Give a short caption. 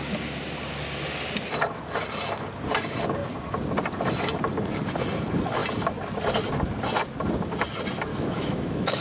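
Toy crane's steel-and-plastic clamshell scoop knocking and scraping in sand as it is worked, many small clunks and rattles over the rumble of wind on the microphone.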